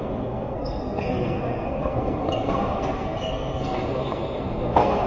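Sports shoes squeaking several times in short high-pitched chirps on an indoor court floor during a doubles rally, with a few light hits. One sharp, loud hit comes about four and a half seconds in. Hall noise runs underneath.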